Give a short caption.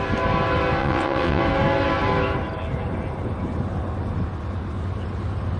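Freight locomotive's air horn sounding a chord in one long blast.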